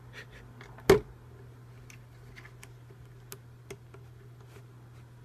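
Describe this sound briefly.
Scattered taps, clicks and scratches of a pencil knocking and scraping against a wooden desk and its metal rail while a cat swipes at it.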